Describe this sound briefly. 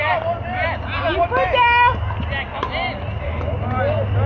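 Distant voices calling and shouting across a soccer field during play, with a few louder shouts standing out.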